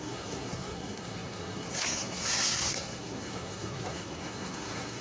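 Fast, swollen floodwater of the Gandak river rushing past in a steady wash of noise, with two brief louder surges of noise about one and a half seconds in.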